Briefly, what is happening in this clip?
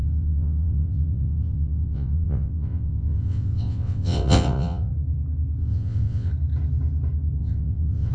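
Small clicks and knocks of a soldering iron and plastic switch parts being handled on a wooden workbench, a handful of them louder, over a steady low hum.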